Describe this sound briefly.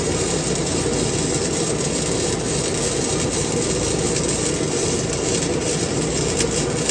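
MIG welding arc, a steady crackle, as a square-tube sister piece is welded onto a thin 16-gauge steel trailer frame.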